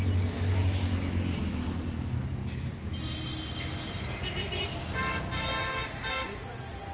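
New Holland 9010 tractor's 4-cylinder, 4000 cc diesel engine idling steadily. A horn sounds in short toots over it in the middle.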